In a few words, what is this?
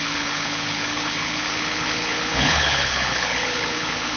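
car engine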